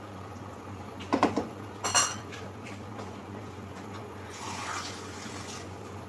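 Kitchen utensils knocking against cookware: a few light knocks about a second in, then a sharper clatter a second later, over a faint steady hum.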